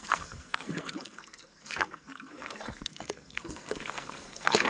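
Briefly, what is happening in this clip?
Kayak paddle strokes in lake water.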